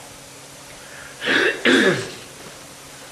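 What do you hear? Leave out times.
A person clearing their throat.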